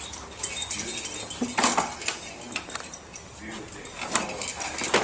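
Baby walker rolling, its plastic toy attachments clicking and rattling in a string of small sharp clinks.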